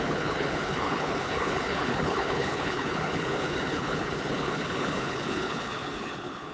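Amtrak passenger coaches behind an ACS-64 electric locomotive running past: a steady rush of steel wheels on rail that fades from about five and a half seconds in as the train pulls away.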